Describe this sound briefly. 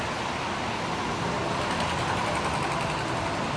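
Steady road traffic noise.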